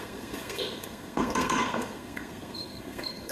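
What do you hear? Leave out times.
A wooden spoon stirring thick peanut paste in a stainless steel stockpot.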